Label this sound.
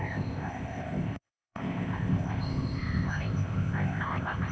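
police siren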